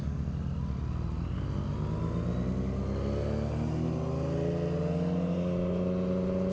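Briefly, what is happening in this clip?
Yamaha FZ-09's inline-three engine pulling away and accelerating.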